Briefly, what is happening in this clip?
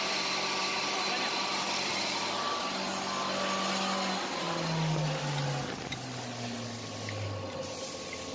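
Automatic wood copy shaper running, its spinning cutter heads machining a wooden workpiece: a steady hum under a loud cutting hiss.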